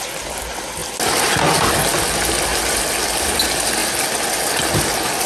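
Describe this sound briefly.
Chicken strips simmering in their own juices in a frying pan, a steady bubbling hiss, with occasional small clicks of metal tongs against the pan.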